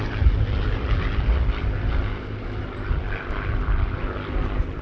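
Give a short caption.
Two Supermarine Spitfire Mk IX fighters passing in formation, their Rolls-Royce Merlin V12 piston engines and propellers droning.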